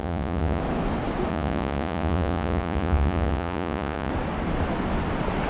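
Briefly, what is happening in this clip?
Sea surf breaking and washing over shallow sand, a steady, loud rush of waves.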